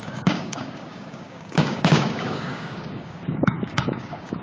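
Fireworks aerial shells bursting in sharp bangs: one about half a second in, a louder pair close together near the two-second mark, and a few lighter cracks near the end.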